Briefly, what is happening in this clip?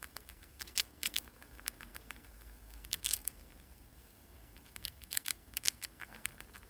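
Dwarf hamster nibbling a Cheerio held in its paws.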